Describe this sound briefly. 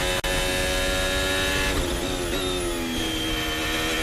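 Onboard sound of a Ferrari Formula 1 car's 1.6-litre turbocharged V6 hybrid engine at racing speed.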